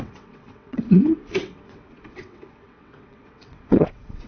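Eating and drinking noises: light clicks of chewing, a short voiced "mm" about a second in, and near the end a loud gulp as a drink is swallowed straight from a large jug.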